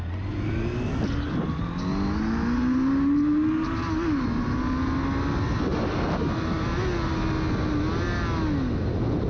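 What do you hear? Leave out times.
2001 Suzuki Bandit 600's inline-four engine accelerating and shifting up through the gears: its pitch climbs again and again and drops back at each gear change.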